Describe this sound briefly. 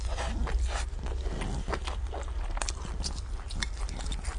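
Close-up eating sounds.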